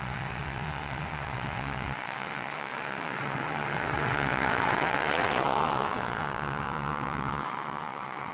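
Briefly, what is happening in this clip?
Jet airliner engines running with a steady roar.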